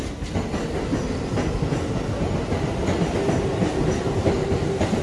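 New York City subway train running, its wheels clattering on the rails, with a steady whine for a second or so about three and a half seconds in.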